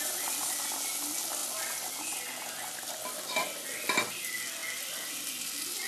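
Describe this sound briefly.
Food sizzling steadily in a pot on an electric stovetop.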